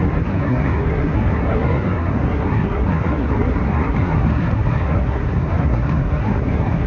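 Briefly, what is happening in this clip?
Boeing 777 jet engines running: a loud, steady, deep rushing noise.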